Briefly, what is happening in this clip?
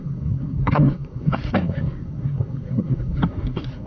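Handling of raw amber pieces: about half a dozen sharp, light clicks and knocks at uneven intervals over a low steady hum.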